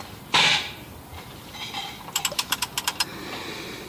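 Hand ratchet with a 13 mm socket and extension clicking in a quick run of about ten clicks as the socket is set on the oil-pan drain plug. A short scrape comes about half a second in.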